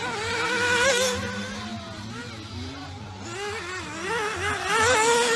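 Radio-controlled cars' engines buzzing at high revs, their pitch wavering up and down with the throttle. The buzz swells twice, about half a second in and again near the end, as cars pass close.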